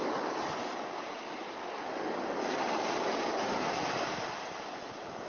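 Small waves breaking and washing up a sandy beach, swelling louder about two and a half seconds in. The sound cuts off suddenly near the end.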